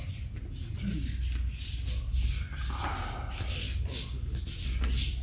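Many bare feet shuffling and sliding on judo mats, with gi fabric rustling, as a group steps through a footwork drill: short irregular scuffs, several a second, over a steady low rumble.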